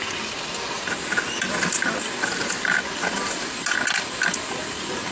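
Knife scoring a green pomelo's thick rind and the peel being pried apart: a scatter of short, sharp crackles and snaps, thickest between about one and a half and four seconds in.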